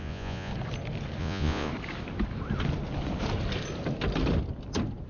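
Wind buffeting the microphone on an open boat, with a few sharp clicks and knocks near the end as fishing gear is handled.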